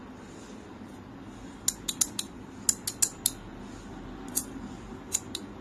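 Three-body cube slider fidget being worked by hand: its parts click sharply as they are slid and shifted, in quick runs of three or four clicks starting about one and a half seconds in, then a few single clicks near the end.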